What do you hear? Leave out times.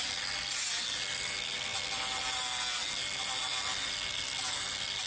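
Cordless angle grinder with a sanding disc running while it is pressed against a cedar carving and sands the wood. The motor's whine wavers up and down in pitch as the load changes, under a steady scraping hiss.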